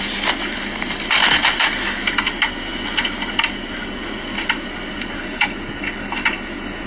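A VCR's tape mechanism clicking and ticking as a VHS tape is loaded and starts to play: scattered sharp clicks, a small cluster about one and a half seconds in and a quick run of clicks near the end, over a faint steady hum.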